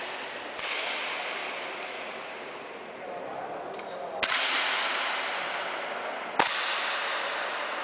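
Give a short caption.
Break-barrel air rifles firing: a few sharp cracks.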